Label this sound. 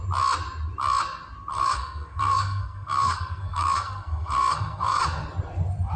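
raven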